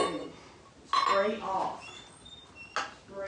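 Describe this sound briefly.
A metal measuring cup and spoon clinking against a glass jar and a glass pitcher as fruit is spooned into the drink.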